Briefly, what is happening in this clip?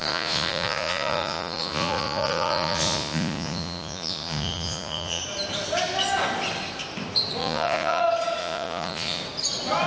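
Live basketball game in a large, echoing hall: the ball bouncing on the hardwood court as players dribble, with shouted voices from players and coaches throughout.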